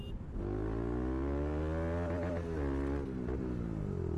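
Single-cylinder motorcycle engine heard from the bike itself, its pitch climbing steadily under hard acceleration for about two seconds, then falling through the last second or so as the throttle is rolled off.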